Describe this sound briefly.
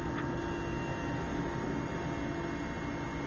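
Helicopter turbine engines and rotor heard from inside the cockpit: a steady whine and drone.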